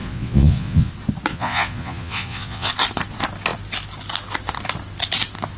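Paper torn by hand in a series of short, irregular rips, starting about one and a half seconds in, after a couple of soft thumps of hands pressing on the notebook page.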